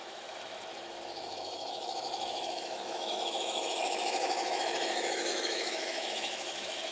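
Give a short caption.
Large-scale garden model train, a diesel locomotive pulling tank cars with metal wheels, rolling along outdoor track: a steady running rumble that swells as the cars pass.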